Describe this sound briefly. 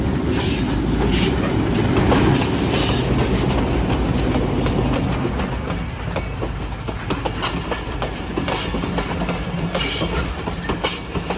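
Diesel-hauled passenger train running into the station.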